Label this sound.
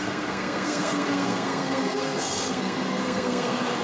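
electric train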